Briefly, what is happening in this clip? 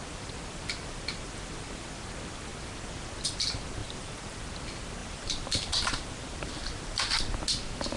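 Fingerboard being popped and landed on a tabletop and a small box ledge: irregular sharp clicks and clacks of the board's tail, trucks and wheels, some in quick bunches.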